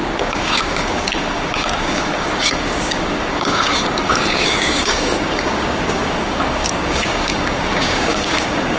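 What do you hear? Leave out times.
Metal spoons tapping and scraping against plastic bowls while eating, a scattering of short sharp clicks over a steady background noise.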